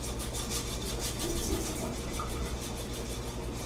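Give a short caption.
Sesame seeds being sprinkled from a handheld plastic container over a bowl of noodles.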